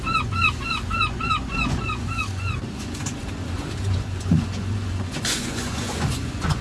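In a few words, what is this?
outboard motor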